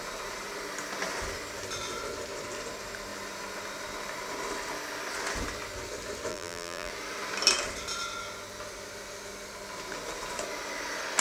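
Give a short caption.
Electric hand mixer running steadily, its beaters churning a thick mixture in a stainless steel bowl, with a few sharp clinks as the beaters strike the bowl's side.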